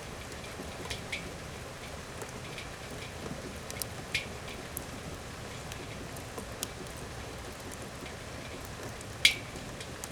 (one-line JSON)
{"title": "Asker, Norway, rain on metal", "date": "2013-08-12 15:15:00", "latitude": "59.87", "longitude": "10.50", "altitude": "26", "timezone": "Europe/Oslo"}